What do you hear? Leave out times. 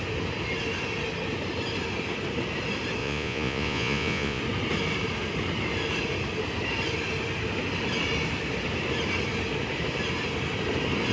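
A long freight train of covered hopper cars rolling steadily past, its steel wheels running on the rails.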